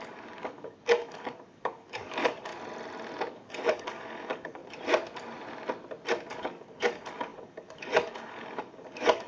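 Western Electric rotary telephone dial being turned and released digit after digit, each return coming back with a run of clicks as it pulses out a phone number.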